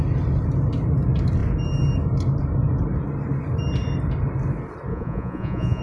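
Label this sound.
car interior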